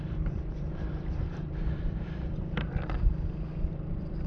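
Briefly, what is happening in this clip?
Wind rumbling on the microphone with water noise around a kayak, under a steady low hum.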